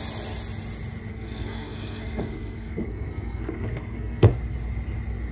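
Olive oil poured from a bottle into a warm non-stick frying pan, a high hiss in two spells over the first three seconds. A few faint ticks follow, then one sharp click about four and a half seconds in.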